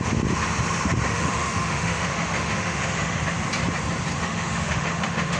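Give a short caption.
A boat's engine running steadily, a low drone with a faint constant hum above it.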